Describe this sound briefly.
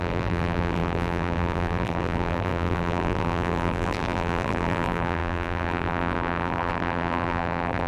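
City street traffic noise, a steady wash of vehicle and tyre sound that swells gradually louder.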